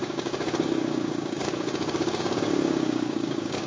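18 hp Briggs & Stratton go-kart engine under a floored throttle, its pitch staying mostly flat, rising a little about three seconds in and dropping back near the end instead of climbing smoothly. This is the stumble off the bottom of the powerband that the owner complains of: the engine will not accelerate smoothly when punched and has to be nursed.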